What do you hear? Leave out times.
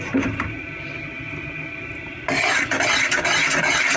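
Metal spoon stirring and scraping thick, bubbling jaggery syrup in an aluminium saucepan.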